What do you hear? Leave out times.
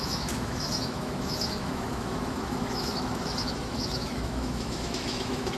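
Steady low hum of a running motor.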